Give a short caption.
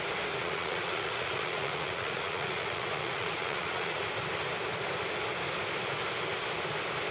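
Car driving at highway speed: steady tyre and wind noise, an even rushing rumble that does not change.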